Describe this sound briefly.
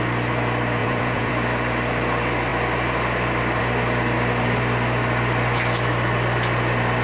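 Engine lathe running under power while a tap held in the tailstock drill chuck cuts internal threads in the spinning workpiece.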